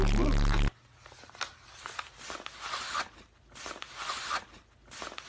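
A very loud, distorted blast with a deep hum cuts off about a second in. Then a paper mailer envelope crinkles and rustles in several short bursts as it is handled.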